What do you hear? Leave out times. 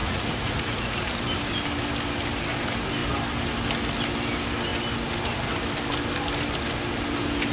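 Steady rain falling in a thunderstorm.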